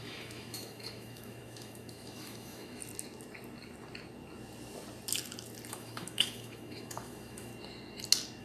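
Close-up eating sounds: chewing of sardines and rice, with fingers squishing and mixing rice on the plate. A few sharp smacks stand out in the second half, the loudest about six and a half and eight seconds in, over a steady low hum.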